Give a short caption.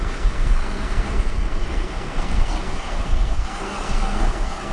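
A large engine running steadily, under a heavy, fluctuating low rumble.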